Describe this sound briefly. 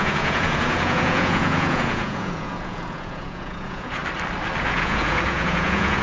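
Heavy Volvo truck's diesel engine running under load as it hauls a long multi-axle trailer, its note rising and falling several times over a steady hiss. The sound changes abruptly a few times.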